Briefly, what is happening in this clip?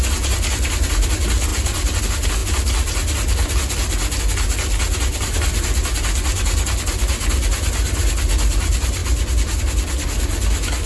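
Fingers vigorously scrubbing a thickly lathered scalp during a seated salon shampoo: a continuous wet, crackling rub of shampoo foam and hair, unbroken throughout, over a steady low rumble.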